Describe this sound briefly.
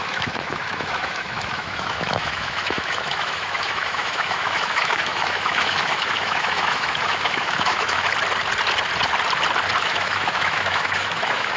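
A dense mass of farmed catfish thrashing in shallow water over a heap of feed pellets: continuous splashing made of countless small slaps and splashes.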